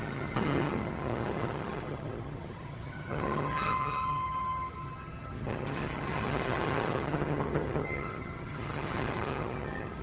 Cais Gás, Lisboa, Portugal - Creaking pontoon
Ferry pontoon creaking with the waves on the Tagus river. Recorded with Zoom H5 and the standard XYH-5 stereo head (XY 90° configuration).
12 February 2017